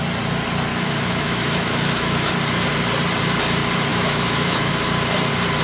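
Small engine of a soft-wash spray rig running steadily, with the hiss of a low-pressure detergent stream spraying onto house siding.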